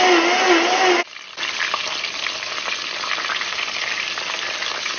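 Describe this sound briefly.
Koobi (dried salted tilapia) frying in palm oil in a pot, a steady sizzle.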